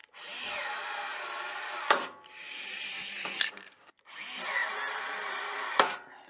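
Power rivet gun setting pop rivets through a plastic ski skin: the tool runs for a second or two, then the rivet's mandrel snaps off with a sharp crack. This happens three times, with the loudest snaps about two seconds in and again about six seconds in.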